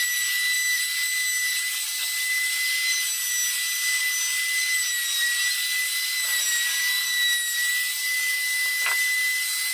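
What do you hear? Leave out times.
Compact trim router routing the edges of a fir shelf, a steady high-pitched whine.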